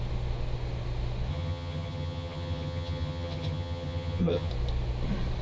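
A steady low electrical hum, with a few faint computer-keyboard clicks as a web address is typed.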